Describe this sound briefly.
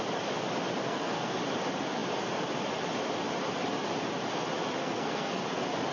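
River water rushing steadily, an even hiss with no separate splashes.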